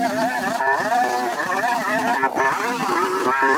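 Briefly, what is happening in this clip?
Brush cutter engine running at high revs, its pitch wavering as the head is swung through dense weeds and grass.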